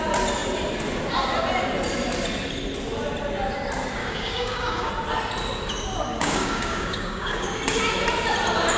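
Badminton rally: rackets striking the shuttlecock in sharp, echoing clicks at irregular intervals, over a hall full of voices.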